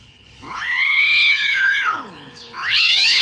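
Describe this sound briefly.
Feral cat yowling angrily.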